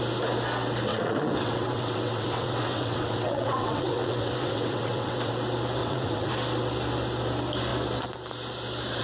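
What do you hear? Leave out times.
Miniature pinscher puppies playing, giving a few short growls and yips, over a steady background hum and hiss.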